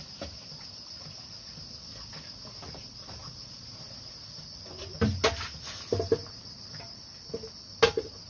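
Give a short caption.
Steady, high-pitched trilling of an insect chorus.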